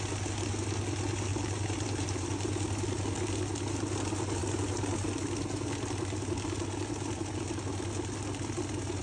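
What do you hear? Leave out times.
GE Profile top-load washing machine running a load of towels: a steady motor hum under the hiss and splash of water spraying into the tub.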